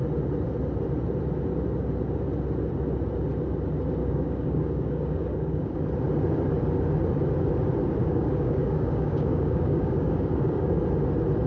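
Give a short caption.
Steady drone of an Airbus A319 in the climb, engine noise and rushing air as heard inside the cabin beside the wing.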